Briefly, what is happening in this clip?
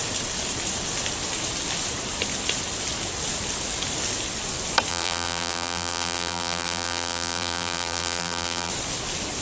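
Steady rain falling on leaves, an even hiss with scattered faint drop ticks.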